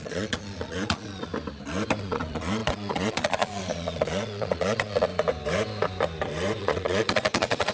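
A vehicle engine revving up and down again and again, with sharp crackling pops, breaking into a fast, even rattle of pops near the end.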